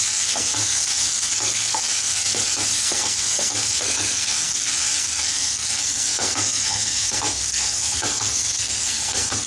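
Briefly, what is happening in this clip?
Wooden spatula scraping and tapping against a non-stick frying pan while cooked broken wheat (dalia) is stirred and sautéed in hot ghee with cashews and almonds, over a steady sizzle.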